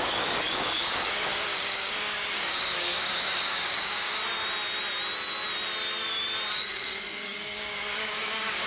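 Quadcopter's electric motors and propellers whining in flight over a steady hiss, the pitch drifting up and down with throttle.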